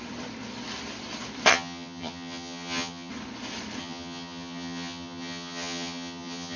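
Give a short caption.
Thin plastic wrapping bag being handled, rustling and crinkling faintly.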